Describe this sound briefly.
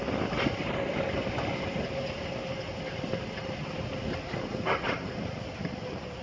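A truck creeping over a mud-covered road strewn with rocks and debris, heard from inside the cab: steady road and engine noise with tyres crunching over stones, a faint steady whine, and a few sharp knocks.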